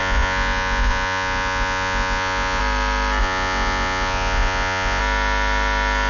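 Steady electrical mains hum and buzz in the sound system, unchanging throughout, with no other sound on top.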